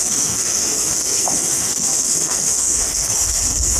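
A steady, high-pitched chorus of insects droning without a break, with a faint low rumble coming in near the end.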